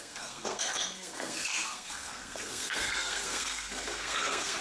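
Clinks and knocks of pots, pans and utensils as a cook works at a wide black iron pan, frying cubes of jellied sweet-potato starch (jianfen).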